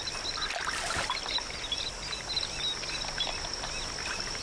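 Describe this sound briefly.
Marsh ambience.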